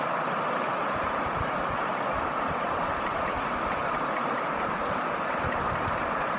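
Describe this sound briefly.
Steady, even rushing of flowing river water, unchanging throughout.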